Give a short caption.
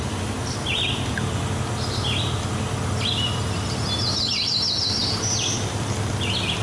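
Several birds singing and calling from the shoreline: many short high chirps, with a few buzzy trills, over a low steady background rumble.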